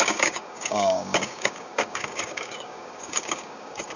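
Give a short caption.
Small survival-kit items and a metal tin being handled on a workbench: irregular light clicks, taps and clinks of metal on metal and on the bench.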